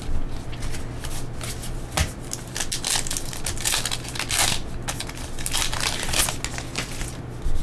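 Baseball trading cards being flipped and sorted by hand, the cardstock sliding and flicking against itself in a run of short rustles and clicks.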